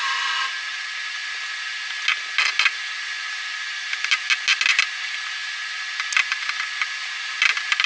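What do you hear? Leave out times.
Paintbrush dabbing and tapping acrylic paint onto a hardened clay mask: irregular short clicks and taps, some in quick clusters. A steady faint high whine runs underneath.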